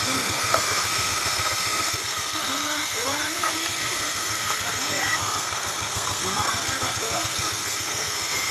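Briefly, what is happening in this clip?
Woodworking band saw running and cutting through timber, a steady motor hum with the hiss of the blade in the wood.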